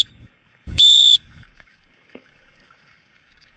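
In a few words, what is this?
whistle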